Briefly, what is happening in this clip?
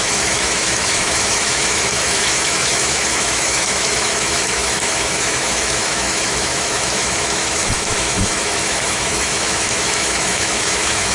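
Chicken pieces sizzling in a stainless steel pan: a steady frying hiss.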